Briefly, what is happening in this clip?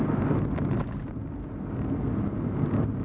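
Vehicle engine and road noise heard from on board while driving.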